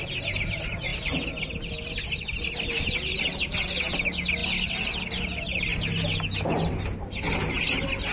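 A cage full of young Pama chicks, about one to two months old, cheeping continuously: many short high peeps overlapping.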